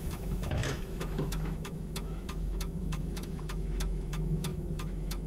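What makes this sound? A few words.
clock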